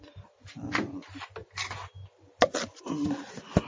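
Handling noise from a phone camera being moved and set in place under a car's bonnet: scattered rubbing and clicks, with a sharp knock about two and a half seconds in and another near the end.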